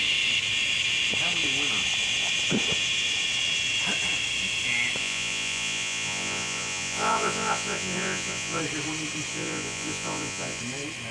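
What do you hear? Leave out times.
Steady, high-pitched chorus of insects buzzing without a break.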